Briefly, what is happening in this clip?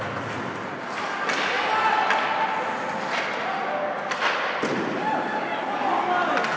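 Ice hockey play heard from the stands: sharp knocks of sticks and puck against the boards and glass.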